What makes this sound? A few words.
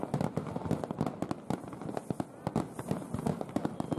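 fireworks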